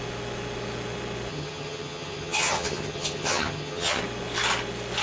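A mouthful of Funyons onion-flavoured snack rings being crunched and chewed, starting about two seconds in, with a crunch roughly every half second. A steady low hum runs underneath.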